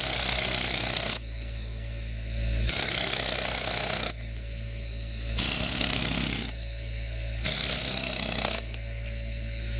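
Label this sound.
air hammer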